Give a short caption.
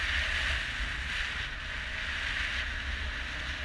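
ATV riding along a rough dirt trail: engine and tyre noise buried under heavy wind buffeting on the camera microphone.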